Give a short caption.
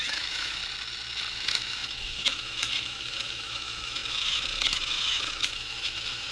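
Battery-powered Tomy Trackmaster toy engine's motor running in the hand, its gears whirring with rattling clicks, the sign of a broken gear in the drive.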